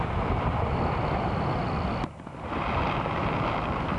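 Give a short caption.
Aerial fireworks shells bursting in a dense, continuous barrage, loud on the camera microphone, broken by several brief gaps in the sound.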